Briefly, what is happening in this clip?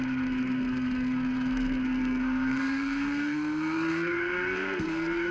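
Inline-four 600RR sport bike engine running at high revs on track. Its pitch climbs under acceleration and sags as the throttle closes, with a few sudden steps at gear changes. Wind rushes over the microphone.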